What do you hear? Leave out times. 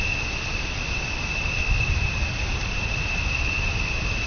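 Crickets calling in one steady, unbroken high trill, over a continuous low rumble.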